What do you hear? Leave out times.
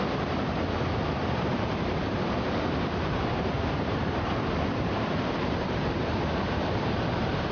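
Fast stream water rushing and cascading over sandstone rocks in small falls, loud and close to the microphone.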